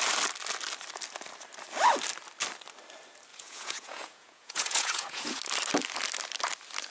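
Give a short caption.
Nylon backpacking gear rustling and crinkling in irregular bursts as a backpack is unpacked and a tent is handled.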